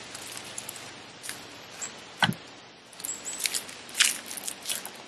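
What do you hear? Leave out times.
A knife slicing the kernels off a cooked ear of corn on a wooden cutting board: soft crunching cuts with scattered sharp taps.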